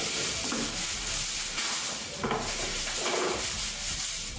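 Aluminium foil being handled and crinkled, a continuous crackling rustle that stops about four and a half seconds in.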